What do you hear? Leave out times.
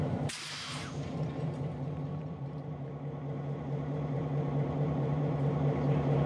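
Diesel road-switcher locomotive engine running steadily with a deep, even drone.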